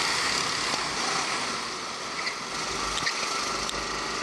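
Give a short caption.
Rental go-kart's 270cc Honda four-stroke single-cylinder engine running hard on track, heard from on board. Its pitch rises and falls as the kart lifts for corners and accelerates out of them.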